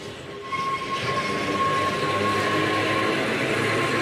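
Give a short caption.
Manx Electric Railway electric tramcar No. 22 and its trailer running past on a curved track, the wheels and running gear growing louder as they come close.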